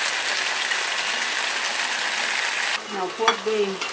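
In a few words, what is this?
frying food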